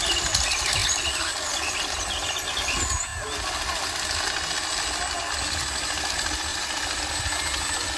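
Remote-control crawler bulldozer running as it pushes dirt, a steady mechanical engine-like noise.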